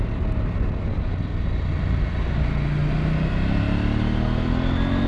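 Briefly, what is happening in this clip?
Husqvarna Norden 901's parallel-twin engine running on the move.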